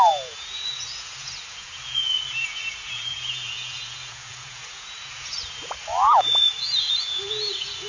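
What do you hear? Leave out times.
Bird-filled outdoor ambience: birds chirping and twittering, with three loud short whistled calls that rise and fall in pitch, two soft low double hoots, and a faint low pulsing underneath.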